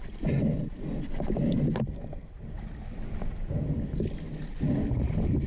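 Water splashing and churning as a large speared catfish thrashes at the end of a harpoon line, in irregular surges. A single sharp knock about one and a half seconds in.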